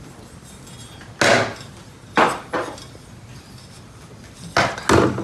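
Several sharp knocks and clinks of hard objects: one loud knock about one and a half seconds in, two lighter ones a second later, and a quick run of three or four near the end.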